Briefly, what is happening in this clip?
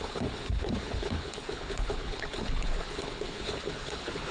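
A curtain popper stud being fitted into the van's sheet-metal window surround by hand: a few dull knocks among light, irregular ticks over a steady hiss.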